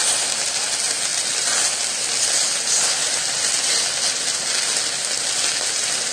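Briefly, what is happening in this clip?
Wild boar meat sizzling steadily as it grills on a large round griddle pan.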